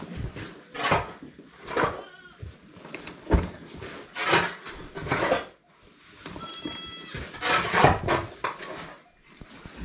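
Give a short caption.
Goats bleating: a few separate calls.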